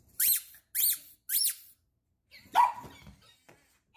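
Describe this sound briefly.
Squeakee robotic balloon-dog toy giving three high squeaks in quick succession, each rising and falling in pitch like a rubbed balloon.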